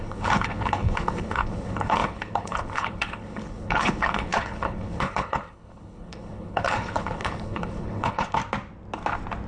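Metal spoon stirring chocolate baking melts, butter and peanut butter in a clear plastic bowl: a run of clicks and scrapes as the spoon knocks against the bowl and the hard chocolate wafers, with a short lull a little past the middle.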